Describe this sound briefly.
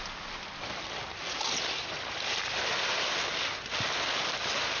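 Bunches of freshly cut leafy greens rustling as they are dropped and laid into a woven bamboo basket, in several bursts of rustling.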